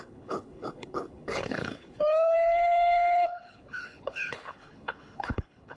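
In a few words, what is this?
burp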